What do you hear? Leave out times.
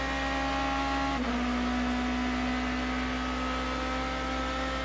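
BMW M3 GT race car's V8 engine at full throttle, its revs climbing steadily in the high gears.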